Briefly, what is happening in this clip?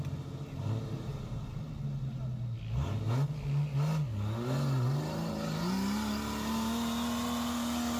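Off-road Jeep's engine revving hard under load as it climbs a muddy slope, in repeated surges.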